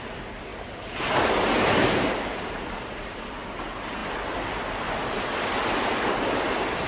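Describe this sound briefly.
Ocean surf.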